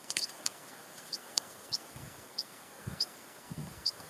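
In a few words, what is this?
chirping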